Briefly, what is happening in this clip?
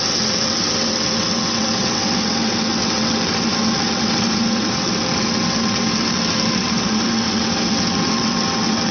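Horizontal directional drilling rig (an 80x100-class drill) running steadily: engine and hydraulic drive droning with a constant hum and a steady high hiss above it, no breaks or knocks.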